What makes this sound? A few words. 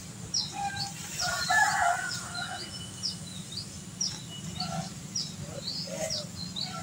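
bird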